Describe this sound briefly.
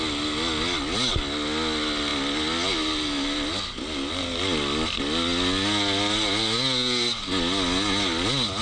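Dirt bike engine running under way, its revs rising and falling over and over as the rider works the throttle, with the rush of air and tyre noise underneath.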